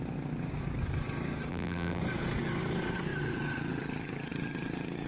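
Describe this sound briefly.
Several racing lawn mowers' Briggs & Stratton engines running hard together, their pitch rising and falling as the mowers accelerate and pass.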